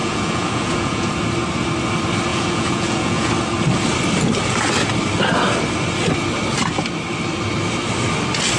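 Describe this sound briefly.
Steady hum of an idling vehicle, heard from inside it, with faint clicks and a few louder knocks.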